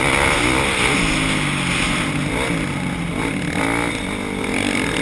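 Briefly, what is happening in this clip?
Off-road motorcycles racing on a scramble course, engines revving up and down in pitch as they accelerate and ease off, at times several at once.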